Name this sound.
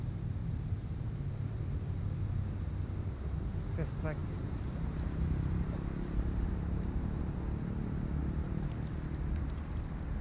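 traffic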